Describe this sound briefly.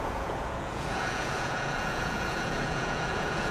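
Steady rush of wind and road noise on a moving motorcycle, with no strong engine note above it.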